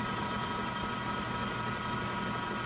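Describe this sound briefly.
Electric mixer motor running with a steady whine as its beaters whip eggs into sugar and olive oil until the batter turns pale.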